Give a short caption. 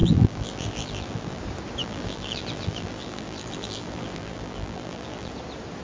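A flock of pine siskins calling with short, high chirps and twitters scattered throughout.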